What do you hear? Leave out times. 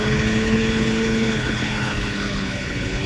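Sport motorcycle engine heard from on the bike, under a steady rush of wind. The engine note rises and falls again and again as the throttle opens and closes through the bends.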